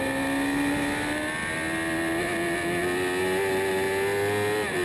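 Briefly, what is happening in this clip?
Spire GT3 race car engine running hard at high revs, heard from the open cockpit, with upshifts that drop the pitch in steps.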